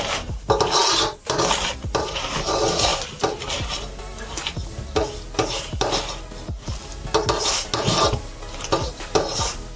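A hand mixing chopped spinach with gram flour in a stainless steel bowl. It makes a run of irregular rustling, scraping strokes as the mix is rubbed and squeezed against the metal.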